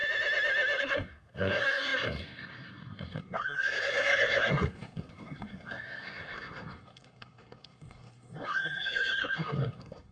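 Horse whinnying repeatedly: six high, quavering neighs about a second long each, separated by short pauses, with faint clicks in the gaps.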